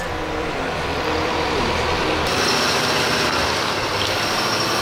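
A motor vehicle or machine engine running steadily, with a gently wavering pitch. About halfway through, the sound changes abruptly.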